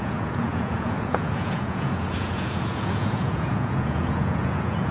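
Steady low background rumble with no clear source, a single faint click a little over a second in, and a faint thin high tone between about two and three and a half seconds.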